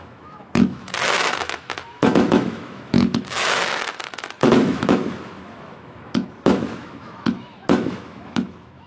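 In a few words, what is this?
fireworks cake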